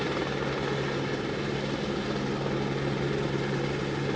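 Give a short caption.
Helicopter hovering on a long lifting line, its rotor and engine running steadily.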